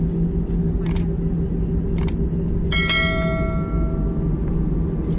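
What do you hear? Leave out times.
Jet airliner cabin noise on the ground after landing: a loud, steady engine rumble with a low hum.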